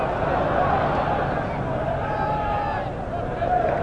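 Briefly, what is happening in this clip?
Football stadium crowd: a steady hubbub of many voices shouting and calling during open play.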